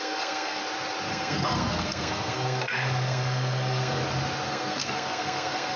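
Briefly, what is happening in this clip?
Plastic injection moulding machine running with a steady hum.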